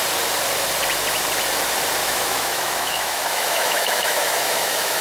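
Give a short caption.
Steady rushing noise of heavily loaded trucks passing on a road.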